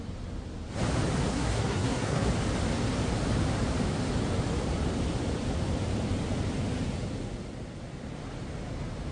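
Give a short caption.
Steady rush of falling water from a waterfall.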